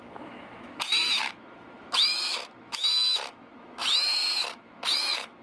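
Freshly rebuilt Snap-on CT761 14.4-volt cordless impact wrench run free in about six short trigger pulls. Each pull is a burst of motor whine that rises quickly and then holds at a high pitch. It sounds "a little funky" and "doesn't sound right", which the owner vaguely suspects lies in the anvil.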